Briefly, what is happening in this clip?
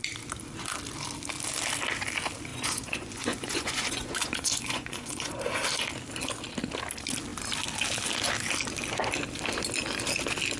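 Close-miked crunchy bites and chewing of fast-food breakfast items, among them a croissant sandwich, with sharp crackling crunches between softer chewing.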